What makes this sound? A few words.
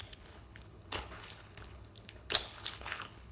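slime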